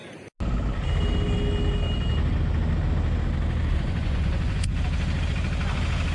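Auto-rickshaw engine running with a rough, steady low rumble, heard from inside the moving auto-rickshaw. It starts abruptly about half a second in, after a moment of quieter outdoor sound.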